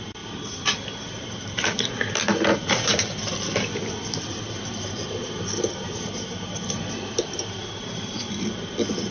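Light clicks and taps of small fly-tying tools and materials being handled while the glued thread is whip-finished on the hook, sharpest about half a second in and between one and a half and two and a half seconds in, then fainter.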